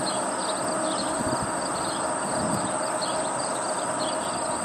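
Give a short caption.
Summer outdoor ambience of a steady insect chorus: a continuous high trill with many short chirps over it and a faint steady hum beneath.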